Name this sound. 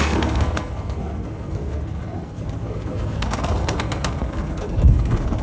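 pigeon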